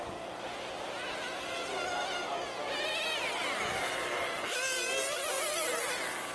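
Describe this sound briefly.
Several nitro RC sedans racing, their small two-stroke glow engines buzzing at a high pitch. Several engines sound at once, each rising and falling in pitch as the cars speed up and slow down.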